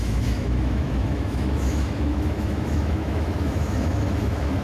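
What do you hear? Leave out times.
Metro-Cammell M-Train electric multiple unit of the Hong Kong MTR running, heard from inside the car: a steady, loud rumble of wheels on rail and running gear, mostly low in pitch.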